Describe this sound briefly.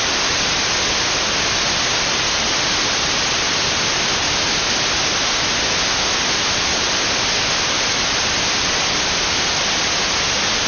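Loud, steady static hiss, even and unchanging throughout and strongest in the high end. No voice can be heard through it, though the man on screen is talking.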